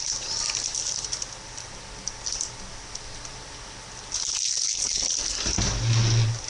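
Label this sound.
rustling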